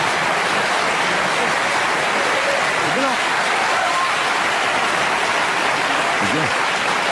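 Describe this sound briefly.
Studio audience applauding steadily after a monologue punchline, with a voice briefly heard over it a couple of times.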